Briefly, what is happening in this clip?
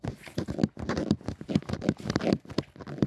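Plastic blister packaging crinkling and crackling as it is handled, a quick, irregular run of sharp clicks.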